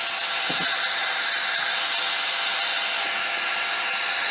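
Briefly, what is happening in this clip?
Electric heat gun blowing steadily, a fan hiss with a faint high whine, as it heats a strip of plastic bottle to shrink it tight around wooden blocks.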